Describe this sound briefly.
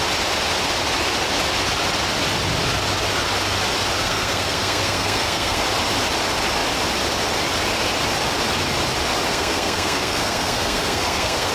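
Steady outdoor ambience: an even, unbroken hiss, strongest in the upper range, over a low rumble.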